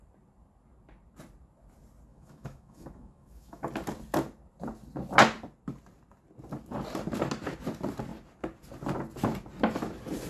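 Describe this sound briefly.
Stiff paper shopping bag rustling and crinkling while a cardboard box is slid out of it, with sharp knocks and taps of box and bag against each other and the tabletop.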